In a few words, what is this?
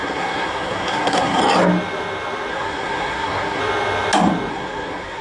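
arc welder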